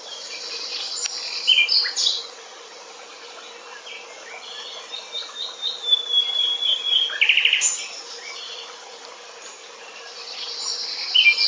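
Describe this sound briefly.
Eurasian golden oriole singing.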